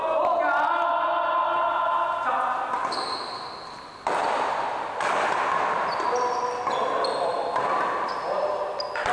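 Badminton rally: sharp racket strikes on the shuttlecock, two about a second apart around the middle and one near the end, each ringing on in a large echoing hall. Between the strikes come high squeaks from shoes on the court and players' voices.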